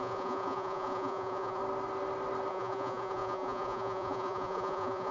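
Drill press spindle running at its fastest speed, 2800 RPM: a steady machine hum with one constant whining tone, while a center drill in a sensitive drill chuck is hand-fed into a small engine cylinder head.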